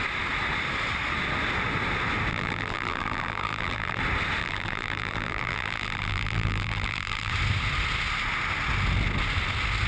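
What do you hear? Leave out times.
Freefall air rushing over a GoPro's microphone during a tandem skydive: a loud, steady wind noise.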